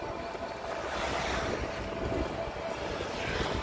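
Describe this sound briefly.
Road noise from a moving vehicle with wind buffeting the microphone, over a faint steady hum.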